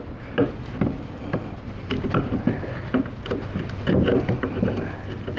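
A small chisel scraping dried glue squeeze-out off the face of a hardwood cutting board. It makes a run of short, irregular scrapes and ticks as the blade chips off the hardened glue chunks.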